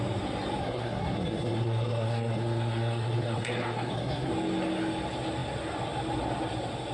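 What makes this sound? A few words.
ladle and pan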